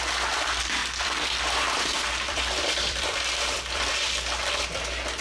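A sleeve of Ritz crackers being crushed by hand inside its wrapper: a continuous crunching of crumbling crackers mixed with the crinkle of the wrapper.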